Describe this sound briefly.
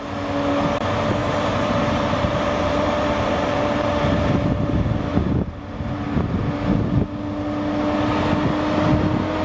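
Tipper truck's engine running with its hydraulic pump whining steadily as it raises the tipping trailer body.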